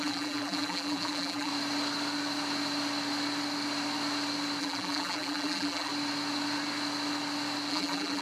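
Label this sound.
blender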